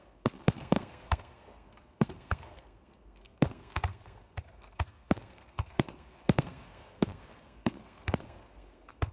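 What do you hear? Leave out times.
Aerial firework shells bursting in quick, irregular succession: sharp bangs, often several close together, each with an echoing tail.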